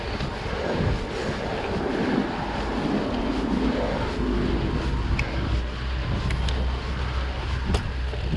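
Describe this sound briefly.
Wind on the microphone and tyres rolling on asphalt as a mountain bike runs downhill, with a few sharp clicks and knocks from the bike.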